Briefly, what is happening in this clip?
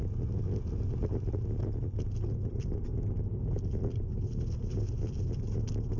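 Wind rushing over the microphone of a camera on a moving road bike: a loud, steady low rumble with no breaks.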